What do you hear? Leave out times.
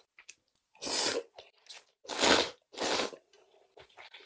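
Close-miked eating sounds.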